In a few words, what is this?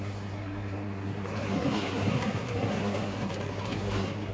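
laser printer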